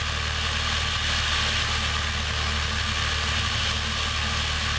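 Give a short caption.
Light single-engine plane's piston engine and propeller droning steadily in level flight, a deep even hum with a rush of air over the outside-mounted camera.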